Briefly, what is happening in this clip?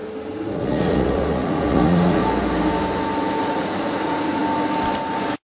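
Old Strömberg 5.5 kW electric motor, run from a Vacon industrial variable frequency drive, starting up and driving a VDF lathe through V-belts.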